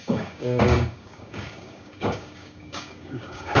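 A few short knocks and clatters as a handheld camera is moved and set up for a close shot, with a brief wordless voiced sound from a man about a second in.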